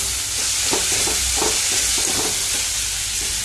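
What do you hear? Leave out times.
Browned chopped onions sizzling in a hot kadai with a little mustard oil: a steady frying hiss with a few light scrapes as they are stirred.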